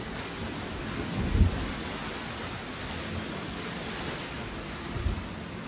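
Sea waves washing on the shore, a steady rushing, with two brief low thumps, the louder about one and a half seconds in and a weaker one near the end.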